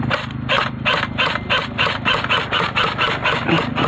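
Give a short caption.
Running footsteps on grass with gear jostling against the camera.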